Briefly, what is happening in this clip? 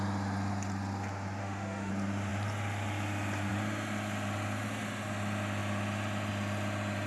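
Tata Hitachi crawler excavator's diesel engine running steadily with a deep hum as it digs and swings a bucket of wet mud, with a few sharp clanks.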